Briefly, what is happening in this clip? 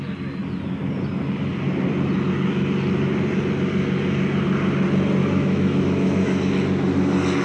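Twin-engine propeller aeroplane taking off.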